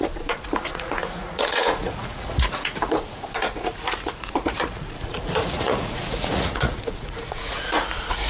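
Irregular light metallic clicks and clinks as the steel bracket and threaded hinge pin of a bolt-on door hinge-pin kit are handled and fitted onto a truck door hinge, with one duller knock about two and a half seconds in.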